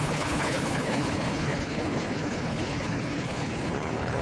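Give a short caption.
Two Queensland Railways BB18¼ class 4-6-2 steam locomotives double-heading a passenger train, passing under steam.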